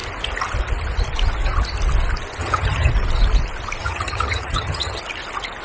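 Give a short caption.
Fast-flowing river water running and rippling steadily over shallows.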